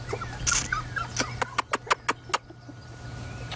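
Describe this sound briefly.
Young beagle puppies giving small high squeaks and whimpers.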